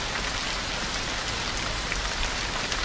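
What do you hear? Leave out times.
Steady rain: an even hiss with many small drop ticks, over a low rumble.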